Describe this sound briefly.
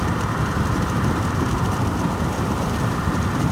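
Steady road and engine noise of a car driving, heard from inside the car.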